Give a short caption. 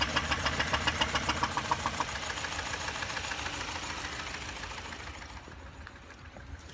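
2016 Chevrolet Malibu's 1.5-litre turbo four-cylinder engine running rough, its open oil filler neck puffing out blow-by in rapid, even puffs like a freight train: the sign of a failed piston in cylinder one, which has no compression.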